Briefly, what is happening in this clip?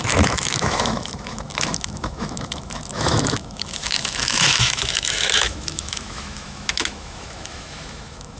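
Fabric sound-insulation jacket on an air-conditioner compressor being pulled open and wrapped shut by hand.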